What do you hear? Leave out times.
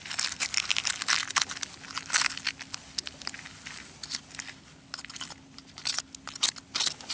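Oyster shells being pried and knocked off rock: a busy run of sharp clicks, scrapes and crunches that comes in clusters with short pauses between.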